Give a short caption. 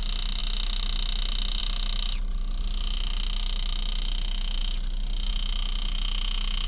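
Steady high buzz of a power-assisted engraving graver cutting spiral scrolls into a coin, with a low hum beneath.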